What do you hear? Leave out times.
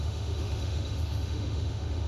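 A train rolling past, a steady low rumble of wheels and engine.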